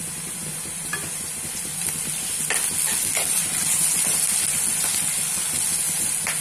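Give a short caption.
Onions, peanuts and curry leaves sizzling in oil in a kadhai while a perforated metal spoon stirs them, clicking and scraping against the pan.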